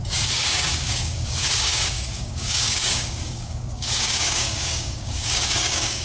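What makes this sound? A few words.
rake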